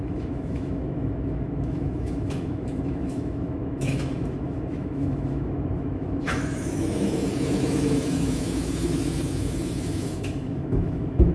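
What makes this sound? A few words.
helium tank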